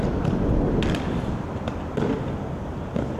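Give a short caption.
Inline skate wheels rolling with a rough grind over pavement, broken by sharp clacks of the skates striking the ground and ledges.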